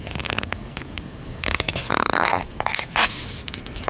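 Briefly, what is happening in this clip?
Fabric rustling and rubbing close to the microphone in irregular bursts.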